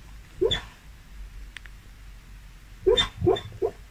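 A small dog on a bed making short, sharp, hiccup-like sounds: one about half a second in, then three in quick succession near the end.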